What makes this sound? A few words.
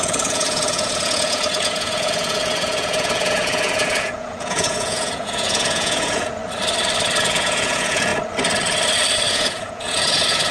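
wood lathe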